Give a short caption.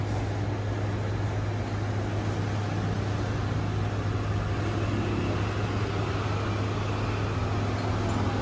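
Steady background noise with a constant low hum.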